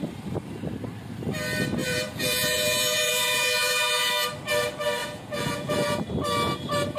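A vehicle horn honking: one long blast starting about one and a half seconds in, then a string of short toots, over a low rumble.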